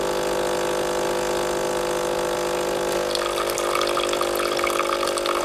Sound effects > Objects / House appliances
MACHAppl Nespresso Descaling Rinse Cycle
Rinse cycle of a Nespresso Coffee makers descaling process. Machine has a water and steam vent that are getting rinsed. Processed in Reaper to reduce the length of each cycle.
pump, pouring, liquid, rinse, nespresso, water, motor, drip, pour, descale, machine, coffee